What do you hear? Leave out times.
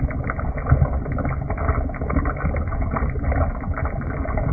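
Mahi mahi in coconut milk sauce simmering in the pan: a steady low bubbling with small pops.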